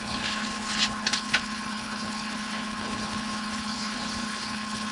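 A steady low mechanical or electrical hum, with a few brief scratchy noises about a second in.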